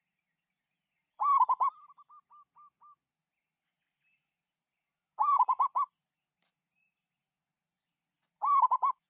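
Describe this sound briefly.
Zebra dove (perkutut) calling.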